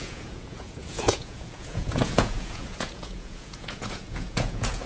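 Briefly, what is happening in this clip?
A cat pouncing and scrambling on a fabric sofa cushion: scattered soft thumps and scuffles of its paws, several times over.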